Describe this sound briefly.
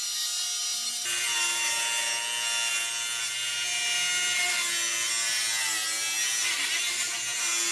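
Circular saw cutting a sheet of wood.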